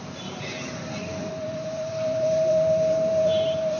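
Public-address feedback: a single steady whistling tone that comes in just after the start and grows louder over about two seconds, then holds, over faint room noise.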